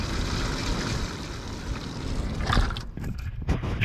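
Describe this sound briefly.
Water poured from a plastic bucket into a small plastic catch basin, splashing and gurgling down into the drain pipe.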